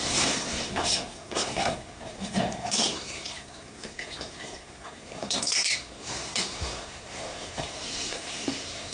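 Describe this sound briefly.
Drain pump filter of a Whirlpool Duet front-load washer being unscrewed and pulled out: irregular plastic clicks and knocks, with water left in the washer dripping and trickling out into towels.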